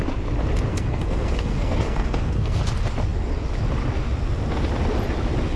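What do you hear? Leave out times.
Mountain bike riding down a dirt trail: wind buffeting the microphone over a steady rumble of the tyres on the ground, with frequent clicks and rattles from the bike over bumps.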